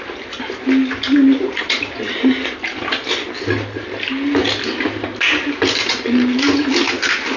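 Pani puri (gupchup) being eaten: crisp hollow puri shells cracked open with fingers and crunched, with wet dipping sounds from the bowl of spiced water. Many small sharp cracks and crackles throughout, with one sharper crack about five seconds in.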